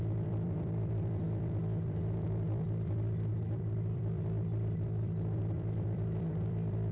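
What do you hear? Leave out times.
Airliner's jet engines heard inside the passenger cabin during takeoff: a loud, steady drone with a deep hum, holding the same pitch throughout.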